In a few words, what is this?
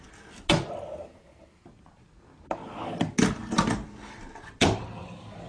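knocks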